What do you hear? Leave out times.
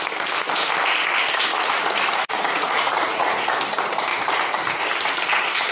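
Audience applauding.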